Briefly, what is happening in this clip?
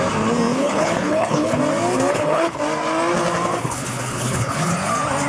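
Two drift cars in a tandem slide, their engines revving up and down again and again while the rear tyres spin and skid on the asphalt, throwing off heavy smoke.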